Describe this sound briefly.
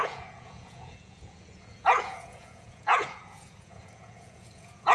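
Street dogs barking.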